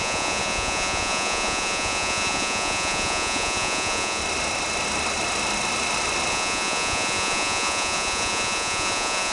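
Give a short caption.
Zayer KF3000 CNC bed mill running steadily: an even machine drone with a high whine held at a fixed pitch.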